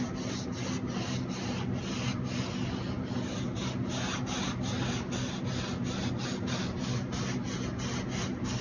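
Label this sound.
paint strokes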